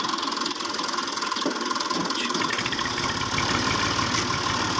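Tractor diesel engine idling steadily, with its low rumble growing stronger about halfway through.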